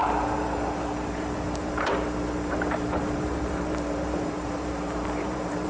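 A steady hum on one constant tone, with a single sharp click about two seconds in as a glass-paned wooden door is opened, followed by a few faint ticks.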